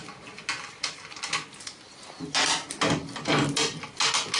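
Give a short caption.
Metal clicks, clinks and clatters of hand tools and parts, as the exhaust is unbolted from a Puch X30 moped. The sounds come in a scattered run.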